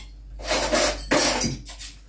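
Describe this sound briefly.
Kitchen handling sounds: a scattered run of sharp knocks and clicks as cupboards and drawers are worked and crockery is set down.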